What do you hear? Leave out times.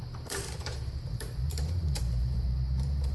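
Snap-ring pliers and a steel lock ring clicking against the torus shaft of a Hydra-Matic transmission as the ring is worked into place: a few sharp, irregular metallic clicks.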